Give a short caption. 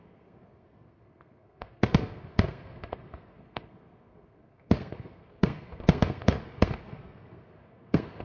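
Aerial firework shells bursting, each a sharp bang with a fading tail.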